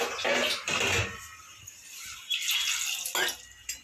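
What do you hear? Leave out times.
Water poured from a stainless steel tumbler into a metal pressure cooker of chickpeas, splashing in a few separate pours.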